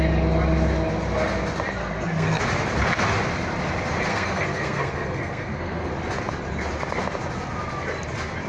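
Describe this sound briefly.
Inside an Orion VII hybrid-electric transit bus under way.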